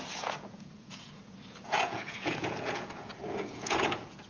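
A hardcover picture book being handled and closed: a series of paper rustles and soft knocks as the last page is turned and the cover swings shut.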